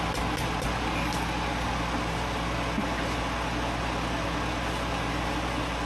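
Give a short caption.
A steady low mechanical hum.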